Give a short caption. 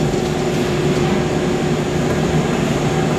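Inside a car of Düsseldorf Airport's suspended people mover (SkyTrain) while it is moving: a steady running rumble with a constant hum.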